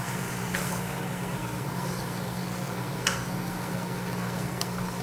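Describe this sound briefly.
Pot of chopped chicken gizzards and hearts simmering in a little broth, bubbling faintly, with a few small pops and ticks.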